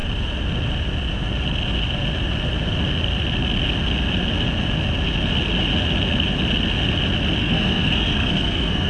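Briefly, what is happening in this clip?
Motorcycle cruising steadily at road speed, heard from a handlebar-mounted camera: engine and tyre noise under heavy wind rush on the microphone, with a steady high whine over it.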